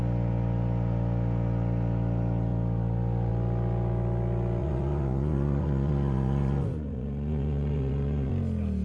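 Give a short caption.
Polaris RZR Turbo's turbocharged twin-cylinder engine held at high revs in a stationary burnout, its tires spinning.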